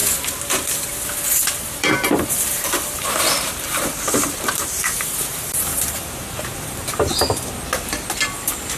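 Plastic jar lids clicking and a metal spoon tapping and scraping as seasonings are scooped from small jars and added to a pot, in scattered short knocks and clinks. Birds call faintly in the background.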